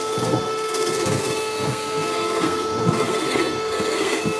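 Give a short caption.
A power tool's motor running with a steady hum, with irregular scraping and knocking of wood being cut.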